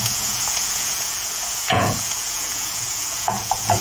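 Diced potatoes and onions frying in oil and butter in a pan, with a steady sizzle. A utensil stirring them knocks sharply against the pan about two seconds in and clicks a few times near the end.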